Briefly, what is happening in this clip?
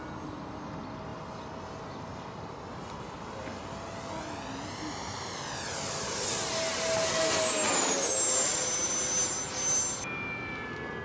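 Electric ducted fan of a Freewing L-39 model jet making a low pass.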